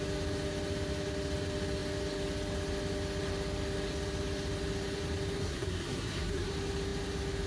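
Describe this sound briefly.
Busellato Jet Plus 5 WF five-axis wood CNC machining centre running: a steady machine drone with two held tones over a low rumble.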